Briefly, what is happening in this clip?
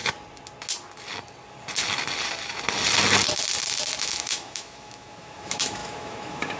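Stick-welding arc from a Daisung ARC200-MOS inverter welder with a 3.5 mm electrode at the 110 A setting, crackling and spitting in bursts.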